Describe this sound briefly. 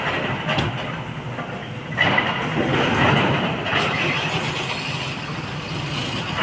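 Tata Prima LX 3530.K tipper truck running as it drives over quarry gravel, its diesel engine noise mixed with frequent knocks and clanks from the steel body and chassis rattling.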